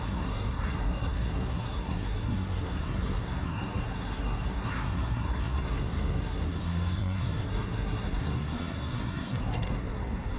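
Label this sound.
mobility scooter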